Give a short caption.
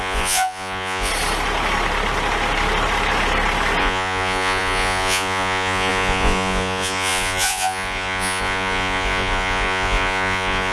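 2003 International 4300 garbage truck driving on the road, heard from under its body: a steady loud rush of road and wind noise over the running truck.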